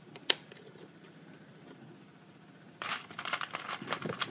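One light click, then from about three seconds in a quick run of small clicks and rustling: precut pieces of art glass being handled and picked through.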